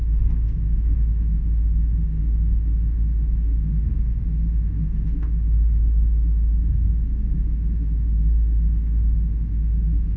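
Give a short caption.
Steady low rumble inside the cabin of a Boeing 777 as it taxis, with its engines running at low power and the aircraft rolling over the concrete.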